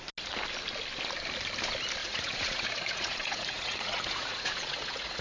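Water trickling and splashing steadily, a continuous run of small splashes.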